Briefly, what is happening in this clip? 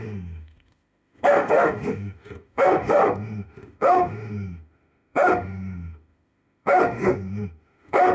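A dog barking repeatedly.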